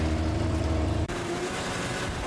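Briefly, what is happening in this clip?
Snowmobile engine running at speed across snow-covered ice, with a heavy rushing noise over it; its pitch drifts up and down as the speed changes.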